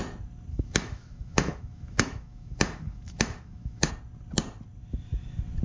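Wooden mallet driving a wooden wedge into the top of an axe handle seated in the head's eye, spreading the handle to lock the head on: about eight sharp knocks some two thirds of a second apart, stopping about four and a half seconds in.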